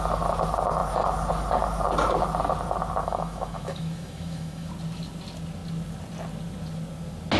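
Stovetop moka pot gurgling and sputtering as the coffee comes through, stopping about halfway through. Near the end, a single loud clunk as the metal pot is set back down on the hob.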